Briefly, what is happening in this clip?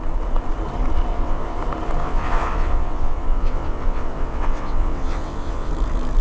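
Fat-tire electric bike under way on pavement, heard from low on the frame: heavy wind rumble on the microphone over the steady hum of the fat tyres, chain and Bafang mid-drive motor. A few sharp clicks and rattles from the drivetrain.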